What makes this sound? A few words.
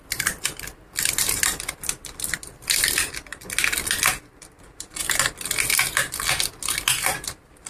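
hand handling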